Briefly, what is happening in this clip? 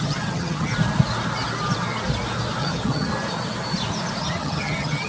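Marsh ambience: many birds calling in the distance, short scattered chirps and waterfowl calls, over a steady low hum.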